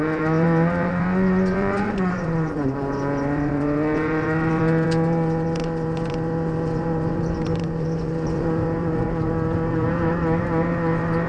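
Proton Putra 1800cc race car's four-cylinder engine heard from inside the cabin under hard running. The revs climb, drop sharply about two and a half seconds in, then rise slowly and steadily for the rest of the time.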